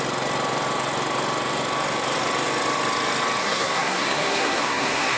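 Steady engine drone with several constant whining tones over a broad noise, holding an even level without rising or falling.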